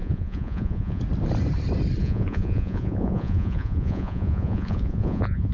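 Wind buffeting the microphone in a steady low rumble, with choppy water lapping against a kayak hull in short splashes and knocks.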